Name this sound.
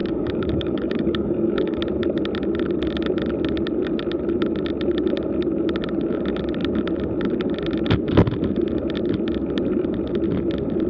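bicycle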